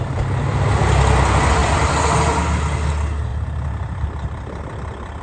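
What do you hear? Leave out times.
KiHa 54 diesel railcar passing through without stopping.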